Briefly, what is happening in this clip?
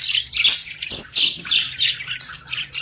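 Pet budgerigars chattering: rapid high chirps and warbling run almost without a break.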